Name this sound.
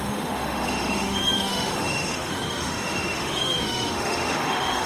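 siren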